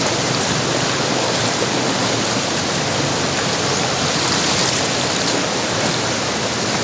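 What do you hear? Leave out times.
Shallow stream rushing over rocks: a steady, even rush of flowing water.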